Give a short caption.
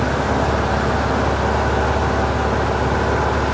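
Sonalika 75 HP tractor's diesel engine running steadily under load, heard from the driver's seat, as it pulls a 4-foot rotavator through a field.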